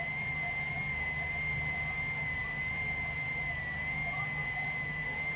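Steady background hum and hiss with a thin, slightly wavering high whine held throughout: the noise floor of an old recording in a pause between recited verses.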